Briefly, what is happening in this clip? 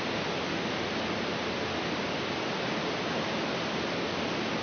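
Niagara River rapids.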